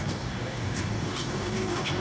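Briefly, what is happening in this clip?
Cast lead battery grids being handled and stacked in wooden boxes, giving many scattered light clicks over a steady low background rumble.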